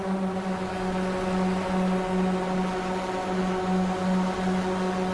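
Electric paramotor's propellers and motors running in flight, a steady hum of stacked tones with a slow pulsing wobble. The pitch eases down slightly, then shifts a little near the end.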